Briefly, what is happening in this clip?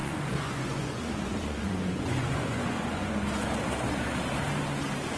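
Small waves washing onto a sandy beach, a steady surf noise with some wind on the microphone, and a low, wavering hum underneath.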